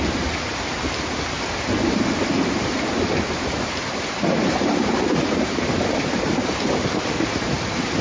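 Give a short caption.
Heavy rain falling steadily, with two long rolls of thunder.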